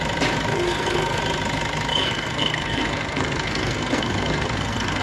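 Maruti Suzuki Swift's 1.3-litre DDiS diesel engine idling steadily with the usual diesel clatter. It has just been restarted after a diesel filter change, with the air bled from the fuel line.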